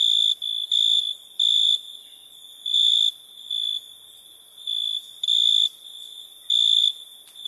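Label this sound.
cricket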